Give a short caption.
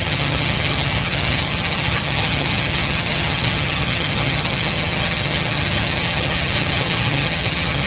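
Large band sawmill running steadily, its vertical blade cutting lengthwise through a teak log: a constant low hum under a steady higher hiss.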